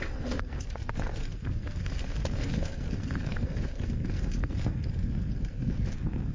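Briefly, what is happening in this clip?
Mountain bike ridden fast down a rocky trail: tyres and frame clattering over rocks in quick uneven knocks, over a heavy rumble on the microphone.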